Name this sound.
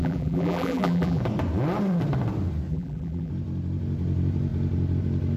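motorcycle engine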